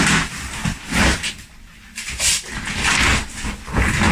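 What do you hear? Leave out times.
Clear plastic pram rain cover crinkling and rustling in irregular bursts as it is unfolded and pulled down over the stroller's hood and seat.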